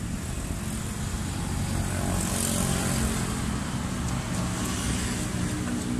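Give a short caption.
A motor vehicle's engine running nearby in street traffic.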